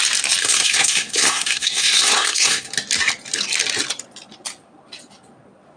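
Baseball card pack's foil wrapper being torn open and crinkled by hand. It makes loud crackling for about five seconds, then a couple of light rustles as the cards come out.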